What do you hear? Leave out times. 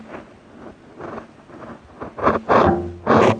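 Handling noise: irregular scraping and rustling as the phone and hand move over the open metal PC case and its wiring.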